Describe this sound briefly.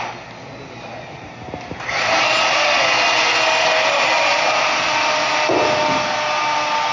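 Battery-powered electric chainsaw cutting into a block of ice: a steady high motor whine with the chain chewing through the ice.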